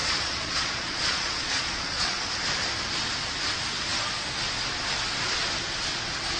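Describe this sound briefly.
Snack-food production line machinery running: a steady, even din with a strong high hiss and no distinct strokes or changes.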